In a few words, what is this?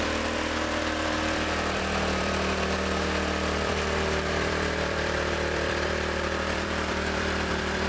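concrete scarifier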